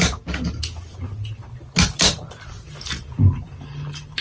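Close-up mouth sounds of eating a wet burrito: wet chewing and lip smacks, with two sharp smacks about two seconds in.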